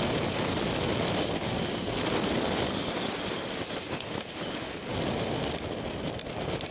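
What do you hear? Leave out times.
Wind noise on the microphone and knobby tyres rumbling over a dry dirt trail as a tandem mountain bike descends at speed, with many sharp clicks and rattles as it goes over bumps.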